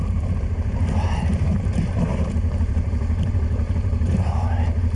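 Honda motorcycle engine running at low, steady revs as the bike rolls slowly down a steep rocky track, with an even pulsing beat.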